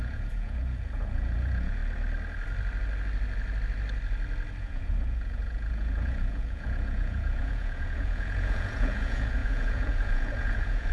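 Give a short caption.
Four-wheel-drive vehicle's engine running at low speed as it crawls over a rough, rocky bush track, heard through a bonnet-mounted camera as a steady low rumble.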